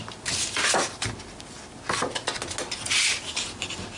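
Sheets of patterned paper and cardstock being handled and slid across a cutting mat, with a few short rustles and scrapes, the loudest about three seconds in.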